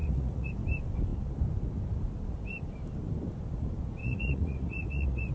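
Wigeon whistles: short, high, clear whistled notes all at one pitch, a few in pairs at first, one alone, then a quick run of about ten near the end. Wind rumbles on the microphone underneath.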